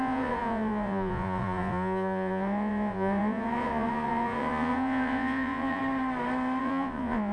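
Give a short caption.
Toyota AE86 drift car's engine heard from inside the cabin, revving hard, its pitch rising and falling again and again as the throttle is worked through a drift.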